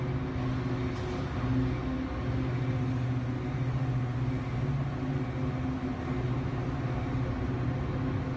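Metra diesel locomotive running under power as it pulls a train of bilevel commuter coaches out along the platform: a loud, steady low engine drone with the rumble of the cars rolling by.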